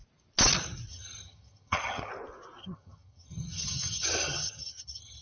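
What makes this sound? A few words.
rifle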